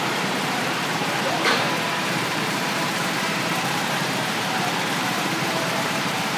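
Steady outdoor background noise with faint distant voices, and one brief click about two seconds in.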